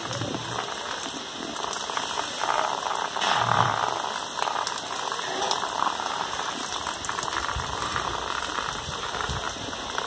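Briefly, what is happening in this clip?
Steady monsoon rain falling on leaves and ground, an even hiss.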